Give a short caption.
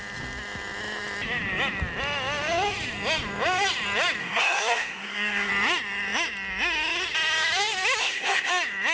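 Traxxas Slayer's TRX 3.3 nitro engine revving up and easing off again and again, its high whine rising and falling as the truck is driven hard.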